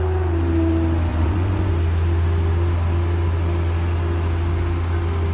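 Excavator engine and hydraulics heard from inside the cab while the machine swings. There is a loud, steady low drone with a higher whine that drops in pitch about half a second in.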